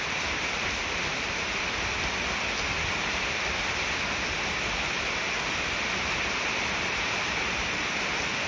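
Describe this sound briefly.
Steady rain falling, an even hiss that does not let up.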